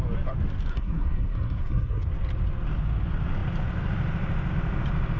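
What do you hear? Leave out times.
5.9 12-valve Cummins turbo diesel of a 2nd-gen Dodge Ram, fitted with fresh 3K governor springs, running steadily as the truck drives, heard from inside the cab as a deep drone.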